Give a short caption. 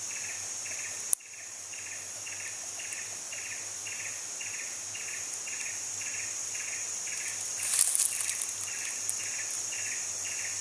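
Insects calling in a tropical forest.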